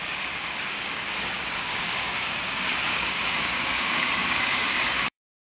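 Steady rushing of the Düden waterfall, heard from the cave behind the falls, growing a little louder, then cut off abruptly a little after five seconds in.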